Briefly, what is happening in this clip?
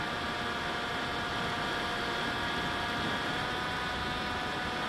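FPV model aircraft's motor and propeller running steadily in flight, heard from the onboard camera: a whine of several steady tones over the rush of air.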